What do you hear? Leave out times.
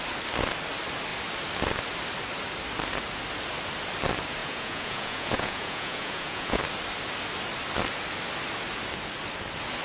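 Loud, steady static hiss from a wireless onboard-camera link.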